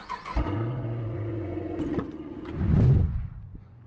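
Car engine starting, running steadily, then revved once about three seconds in before settling back down.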